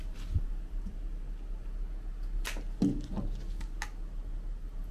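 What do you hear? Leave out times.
Scattered light clicks and knocks of objects being handled.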